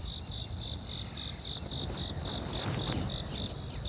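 Insects calling: a steady high-pitched trill with a pulsing chirp beating about four times a second, cutting in abruptly just after the start.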